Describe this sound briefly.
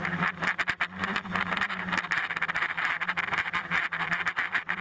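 A radio-controlled drone's electric motors and propellers running, heard from the camera on board: a steady, loud buzz, with the low hum swelling and fading as it manoeuvres and comes down low.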